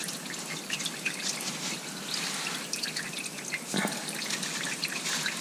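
Used engine oil trickling and dripping from the drained oil pan of a 6.0-litre Vortec V8 into a catch pan, a faint patter of small drips. A single brief knock about three and a half seconds in.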